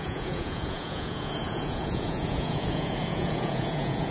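CF-18 Hornet fighter jet taxiing on the runway, its twin turbofan engines giving a steady high whine over a rushing roar.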